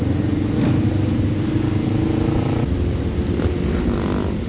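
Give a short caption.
Sport motorcycle engine running while riding, its pitch rising and falling with the throttle, with other motorcycles in the group around it.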